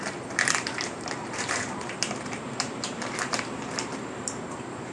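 Plastic candy bag crinkling as it is handled and dug into, a run of crackles over the first few seconds, then a few sharp clicks.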